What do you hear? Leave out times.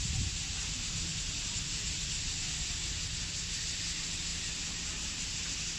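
Wind buffeting the microphone in low, uneven gusts over a steady high hiss.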